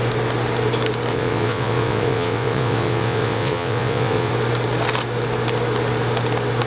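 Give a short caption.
Chocolate enrobing machine running steadily: a constant low hum from its motor, pump and belts, with the rush of the air blower that blows excess chocolate off the coated eggs. A few brief clicks sound over it.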